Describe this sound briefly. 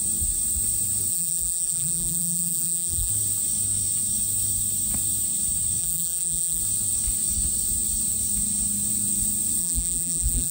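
Steady high-pitched drone of insects, with a low hum underneath that swells and fades and a few faint knocks.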